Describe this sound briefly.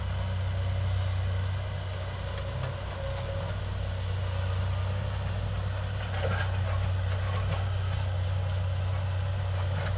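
Hydraulic excavators' diesel engines running at a distance: a steady low drone.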